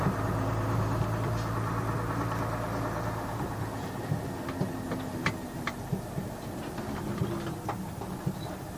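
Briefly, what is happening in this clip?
Milk tanker lorry's diesel engine running, heard from inside the cab, with scattered clicks and rattles.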